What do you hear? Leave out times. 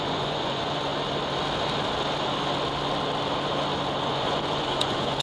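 Steady wind rush and engine noise from a Honda Gold Wing motorcycle cruising at highway speed, with an even low drone under it.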